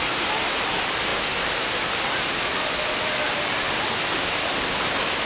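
Waterfall plunging into its pool: a steady, even rushing of falling water.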